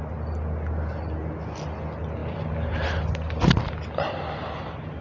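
Strong wind rumbling on the microphone. A few light steps on grass, then a single sharp thump about three and a half seconds in, at the moment a disc golf driver is thrown.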